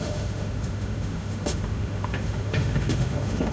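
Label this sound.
hum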